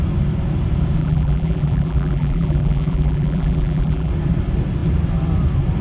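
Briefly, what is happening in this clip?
Steady low rumble inside an airliner cabin as the plane taxis, from its jet engines running and its wheels rolling on the taxiway.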